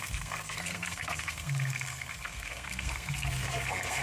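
Flour-coated chicken deep-frying in hot oil, sizzling with a dense crackle as a piece goes into the pan. The sizzle grows louder about three and a half seconds in.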